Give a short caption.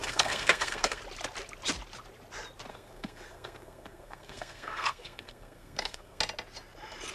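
Ferrets squeaking and chirping in short, scattered bursts.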